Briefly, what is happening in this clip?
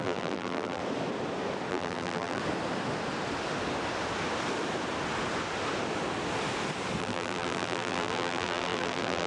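Steady rush of wind over the microphone together with the wash of the sea, heard from the open bridge of a surfaced submarine at sea.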